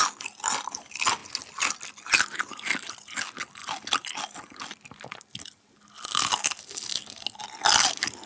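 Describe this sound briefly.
Close-up crunching of deep-fried xiang la shrimp (fragrant spicy fried shrimp) and its fried chili pepper being bitten and chewed.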